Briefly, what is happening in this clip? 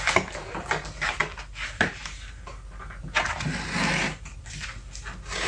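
Cardboard comic-book mailer being opened by hand: stiff cardboard flaps unfolded, scraping and rubbing in irregular bursts, with occasional short knocks.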